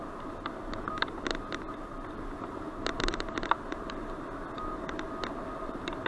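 Helmet-mounted action camera picking up a bicycle ride over a dirt path: irregular clicks and knocks from the jolting mount and bike over a steady hiss, with a faint steady whine.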